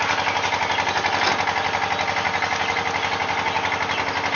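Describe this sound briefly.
A small engine running steadily with a fast, even pulse.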